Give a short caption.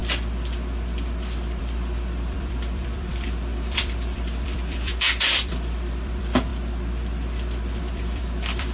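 Packaging being handled: plastic bags and paper rustled and crinkled with scattered short clicks.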